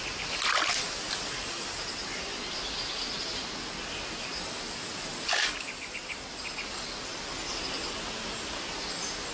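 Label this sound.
stick in water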